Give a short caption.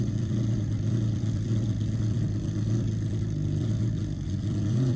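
McLaren F1 GTR's BMW V12 engine idling steadily with the car stationary.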